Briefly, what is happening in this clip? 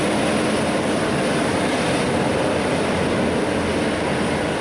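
Street traffic with heavy diesel semi-trucks pulling end-dump trailers.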